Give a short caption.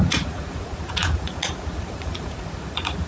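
Light plastic clicks and taps of a USB plug being fitted into a small white plug-in power adapter.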